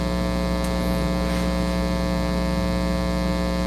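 Steady electrical mains hum with many even overtones, coming up a little louder just as it starts and then holding level.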